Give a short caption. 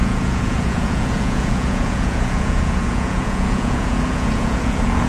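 Steady background drone of road traffic with a constant low hum.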